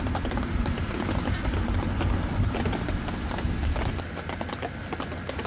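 Pork belly sizzling on a black griddle pan, faint, with many small irregular crackles as the fat spits.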